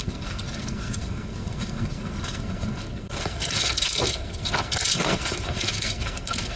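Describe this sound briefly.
A steel tape measure being pulled out and handled.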